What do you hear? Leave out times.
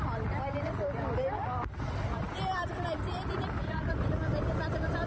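Several voices talking and chattering over the steady low rumble of a motorcycle on the move.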